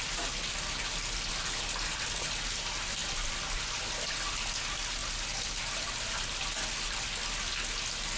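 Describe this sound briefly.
Pump-fed waterfall splashing steadily into a koi pond, a continuous watery rush, with a few brief sharp clicks and splashes over it.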